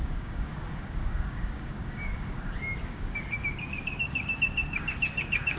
a sunny afternoon in ambang botanic, some birds, some cars, some wind